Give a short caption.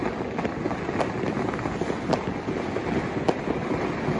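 Fireworks and firecrackers going off all around in a continuous crackling din, with frequent sharp bangs and now and then a short whistle.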